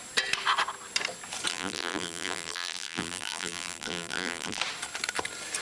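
Handling noise from a security cable and its cinch lock device: a quick run of clicks, knocks and rattles as the cable is taken out, with short scrapes about a second in and again near the middle.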